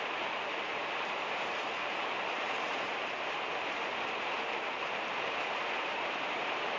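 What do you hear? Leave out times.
Steady rain falling on a van's metal roof, heard from inside the van. A handful of short, sharp knocks are scattered through it.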